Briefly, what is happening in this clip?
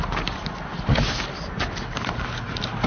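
Walking outdoors on concrete.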